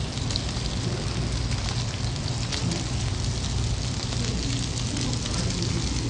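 Thin-sliced pork belly and kimchi sizzling on a paper-lined tabletop grill plate: a steady hiss with a stream of small crackles, over a low steady hum.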